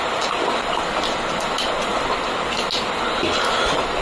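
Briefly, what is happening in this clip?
Eating by hand: fingers squishing rice and curry against metal plates, with wet mouth sounds of chewing.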